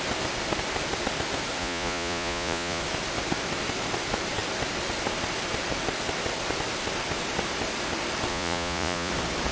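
Steady hiss of background recording noise with faint, irregular crackling ticks.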